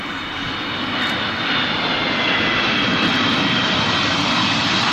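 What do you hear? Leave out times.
Boeing 777 jet airliner on final approach flying past.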